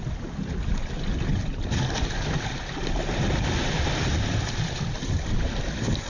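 Water sloshing and slapping against the hull of a boat rocking at sea, with wind rumbling on the microphone. A sharper knock about two seconds in.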